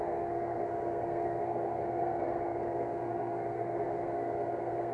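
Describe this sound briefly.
Lochinvar gas pool heater firing, its combustion blower running, together with the pool's circulating pump: a steady mechanical hum with a constant tone held throughout.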